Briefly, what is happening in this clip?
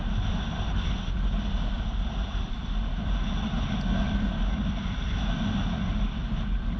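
Wind buffeting an action-camera microphone with water rushing and slapping under a kiteboard as it planes over choppy sea, a loud, steady rumble and hiss.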